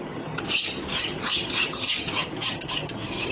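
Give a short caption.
Short rasping scrapes on a marble mortar as ground spice powder is worked out of it onto a plate.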